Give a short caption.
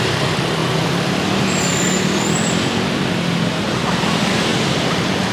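Busy city street traffic, mostly motorbikes and scooters with some cars, engines running steadily as they pass.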